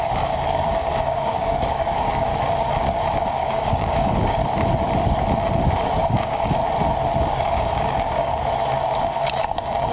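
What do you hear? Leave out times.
Steady wind rush and road noise on a camera riding with a bicycle at racing speed.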